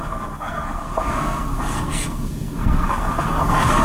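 Dry-erase marker drawing lines on a whiteboard: faint strokes of the marker tip on the board, louder near the end.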